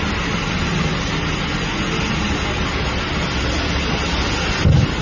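Steady outdoor background noise with wind on the microphone. A sharp low thump comes about four and a half seconds in, and a fainter one just after.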